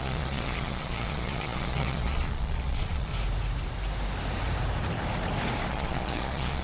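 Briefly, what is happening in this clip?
Car driving along a narrow road, with steady engine and tyre noise and wind buffeting the microphone mounted on the bonnet.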